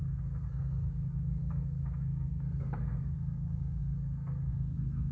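A steady low hum, like a motor or wind rumble, holding level throughout.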